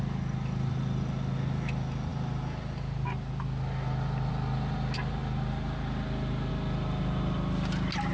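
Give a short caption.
Riding lawnmower engine running steadily, a low drone heard from inside a car, with a few faint clicks over it.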